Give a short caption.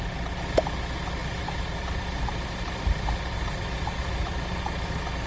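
Car engine idling, a steady low rumble heard from inside the cabin.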